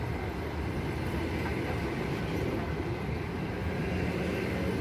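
ЭП2Д electric multiple unit running along the track, heard from inside the passenger car: a steady, even running noise of the wheels on the rails, strongest in the low range.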